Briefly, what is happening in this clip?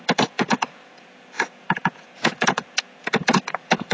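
Computer keyboard keys being typed, quick clicks in irregular runs with short pauses between words.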